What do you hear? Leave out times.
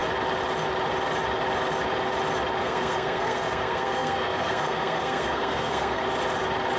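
Radial drill spindle running with a 2-inch Criterion-style boring head and high-speed-steel single-point bit boring through a metal hole.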